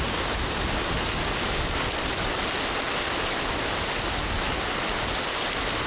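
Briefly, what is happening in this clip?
Steady rain falling, an even dense hiss, with low rumbles swelling up now and then.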